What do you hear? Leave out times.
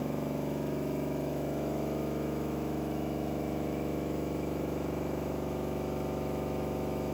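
Twin-head electric air compressor of a Pulse air-leakage test kit switched on, starting abruptly and running with a steady loud hum as it pumps the test tank up toward 10 bar.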